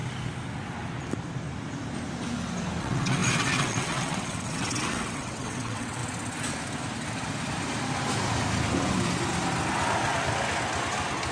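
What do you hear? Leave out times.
Motorstar 150 motorcycle engine running steadily.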